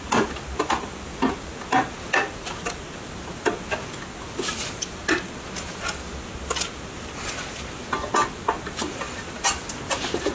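Irregular light clicks and taps of small metal parts being handled and set down on a workbench during work on a pressed-steel toy truck, about twenty in all, uneven in spacing and loudness.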